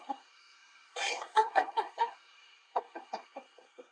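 A woman laughing in bouts; the last is a run of quick pulses that trails off near the end. Under it runs the faint steady hum of electric hair clippers.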